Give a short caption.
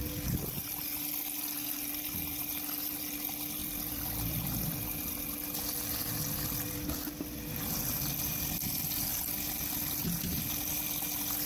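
Water running down a small clean-up sluice over its riffle mat, with a steady hum from the small water pump feeding it. A few sharp knocks sound.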